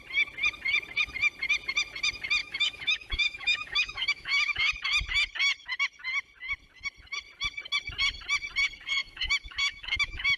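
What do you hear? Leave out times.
Peregrine falcon alarm call.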